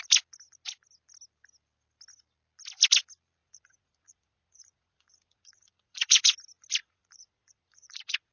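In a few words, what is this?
chirping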